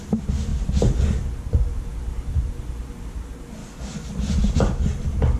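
Kitchen handling sounds: a few light knocks with scraping or rustling between them, as things are moved about on a kitchen counter, over a faint steady hum.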